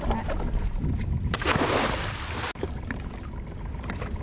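A splash as a snorkeler jumps into the sea: a loud rush of about a second that cuts off abruptly, over a low wind rumble on the microphone.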